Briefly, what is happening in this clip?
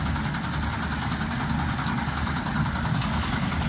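Old combine harvester running steadily while harvesting rice: a low engine hum that grows louder as the machine approaches.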